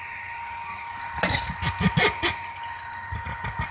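Hands handling the camera and the 3D printer's extruder: a cluster of clicks and knocks about a second in, then a few lighter clicks, over a steady whine.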